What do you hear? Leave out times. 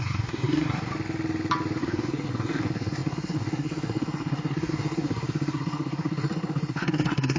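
Honda motorcycle engine idling steadily at the pump while its tank is filled.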